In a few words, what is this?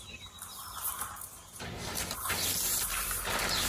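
bird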